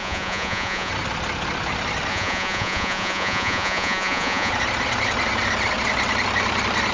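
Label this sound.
truck engine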